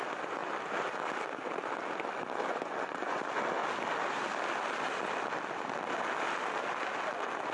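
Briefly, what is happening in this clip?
Hailstones pelting down in a strong storm wind, a dense, steady crackle of countless small impacts.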